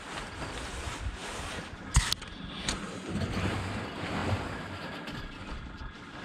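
Wind buffeting the microphone over water lapping at a small sailboat's hull, with one sharp knock a little over one and a half seconds in and a fainter click about a second later.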